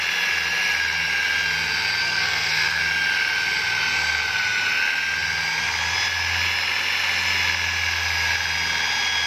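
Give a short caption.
Electric rotary car polisher with a wool pad running at steady speed on car paint, a high steady whine over a low hum, during the coarse compounding cut to take out scratches.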